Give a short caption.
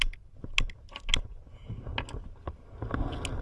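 Hands handling a mussel and fishing tackle aboard a kayak while baiting a hook: scattered sharp clicks and scrapes of shell and gear over a steady low rumble.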